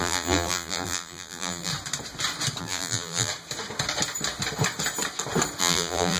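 Scottish terriers' claws clicking quickly and irregularly on a hardwood floor as the dogs trot along.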